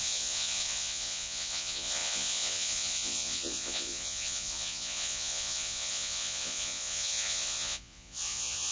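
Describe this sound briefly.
Spice paste and onions frying in hot oil in an iron kadai.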